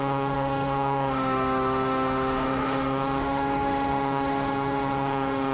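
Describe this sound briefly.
Hawk Sky RC plane's electric motor whining at part throttle, with small shifts in pitch.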